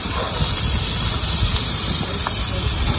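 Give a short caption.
Steady hiss of a propane grill searing a tomahawk steak over open burner flames, with an uneven low rumble underneath.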